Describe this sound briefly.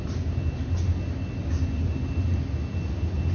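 Steady low mechanical rumble and hum with a faint, steady high whine above it, and occasional light clicks.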